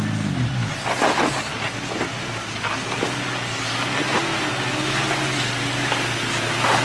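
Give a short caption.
Four-wheel-drive engine running under load as the vehicle drives a dirt track, its note rising and falling with the revs.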